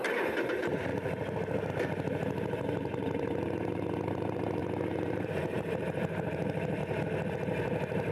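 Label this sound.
motorcycle engine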